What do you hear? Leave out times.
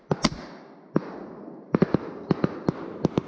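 Three 12-gauge shotgun shots in quick succession, fired at a passing flock of wood pigeons.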